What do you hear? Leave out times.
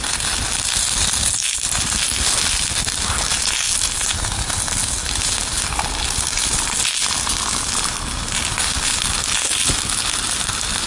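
Twig fire burning in a Firebox stove, crackling with irregular sharp pops over a steady hiss.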